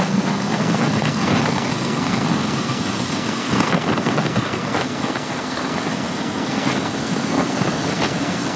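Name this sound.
motorcycle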